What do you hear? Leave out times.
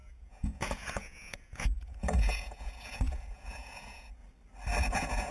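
Radio-controlled rock crawler trucks driven in bursts of throttle over rocks: a small electric motor whining with tyres and chassis scraping and knocking against stone, in about four bursts with several sharp knocks.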